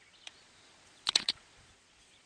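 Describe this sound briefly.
Songbirds chirping in short repeated phrases.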